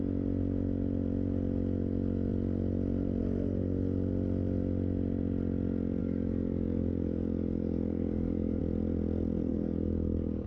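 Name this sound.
moped engine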